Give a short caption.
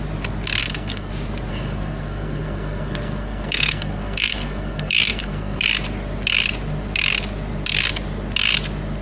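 Socket ratchet on an extension clicking in short bursts as its handle is swung back on each stroke to unscrew a drain plug.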